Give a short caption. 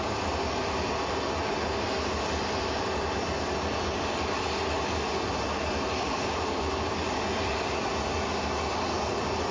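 Jet turbine running steadily with a loud, even roar and whine.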